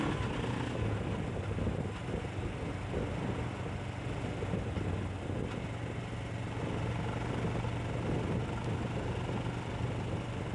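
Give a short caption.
Suzuki GS500F's parallel-twin engine running on the road, mixed with wind noise on a helmet chin-mounted camera.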